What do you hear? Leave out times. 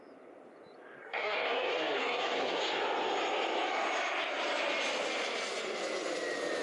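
Twin-engine Airbus A320-family jet airliner passing low overhead on final approach with its landing gear down.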